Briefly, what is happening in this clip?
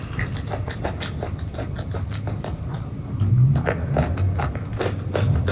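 Close-miked eating sounds: a spoonful of thick, creamy food being chewed with many small wet mouth clicks and smacks, over a low rumble.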